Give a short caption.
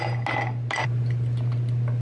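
Kitchen clinks.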